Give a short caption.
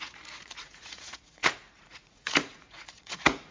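Paper rustling on a desktop, with a few sharp clicks and taps.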